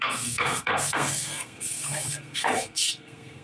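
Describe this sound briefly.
Hammer tapping on a hardwood table frame.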